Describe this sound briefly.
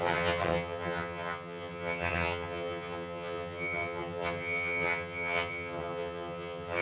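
A laundry machine running with a steady low hum, under a series of knocks and clatters.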